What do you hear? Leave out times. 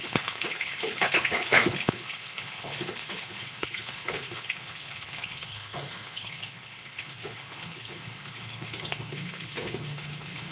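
Sliced onion and garlic sizzling in hot oil in a nonstick frying pan, with a steady hiss and many small crackling pops. A wooden spatula stirs and knocks against the pan.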